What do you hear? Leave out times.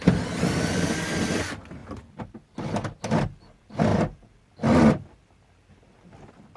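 Power drill with a quarter-inch socket adapter and wobble extension spinning out the bolts that hold a fiberglass overhead bin to the bus's ribs.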